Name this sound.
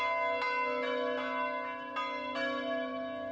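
church bells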